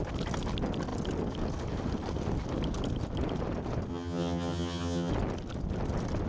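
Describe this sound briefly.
Wind buffeting the microphone over the constant rattle and crunch of a downhill mountain bike rolling over loose rocky scree, with many small knocks from the stones.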